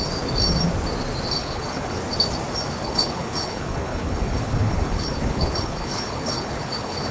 Trèves, France - The bell and Lola
Early on the morning, I recorded the bell. It was a so bad bad bell that I called it the cauldron ! Lola, a small dog, came to see the recorder and after came to see my breakfast (if it was good ?). The Trevezel, the river very near, makes noise, but I really wanted to record the bell that ringed all night as I was trying to sleep, and two times every hour please !
(And Lola had brakfast ;-)